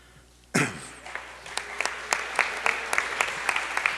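Audience applause breaks out about a second in, a dense patter of many hands clapping, starting with a loud burst.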